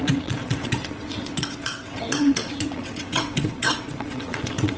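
A metal fork clinking and scraping against a cut-glass bowl as it mashes chopped boiled eggs, in quick irregular clicks.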